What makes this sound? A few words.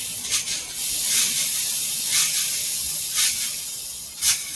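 trampoline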